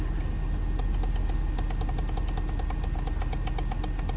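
Ford F-450's diesel engine idling steadily, heard inside the cab, with a rapid run of faint clicks from the steering-wheel arrow button being worked to scroll through letters on the dash screen.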